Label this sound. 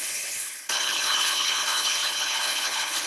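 reciprocating saw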